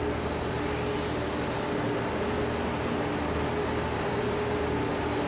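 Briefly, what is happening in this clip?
Stainless-steel passenger train cars rolling past along the platform: a steady, loud rumble of wheels on rail with a few steady tones running through it.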